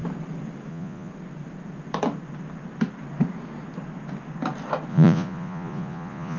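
Irregular knocks and clunks, about six over several seconds, the loudest about five seconds in, over a low steady background hum.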